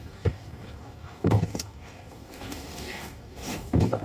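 A light knock, then two heavy thumps about two and a half seconds apart, the second near the end.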